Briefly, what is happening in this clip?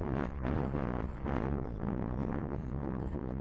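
Wind buffeting an action camera's microphone on a moving mountain bike, with the tyres rumbling over a rocky dirt trail and frequent knocks and rattles from the bike over the stones.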